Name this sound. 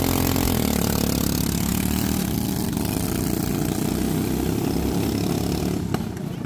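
lawn mower engine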